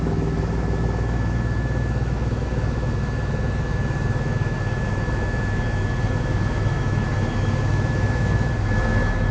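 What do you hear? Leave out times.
Helicopter cabin noise in level flight: a steady low rotor drone with a thin, steady high tone over it.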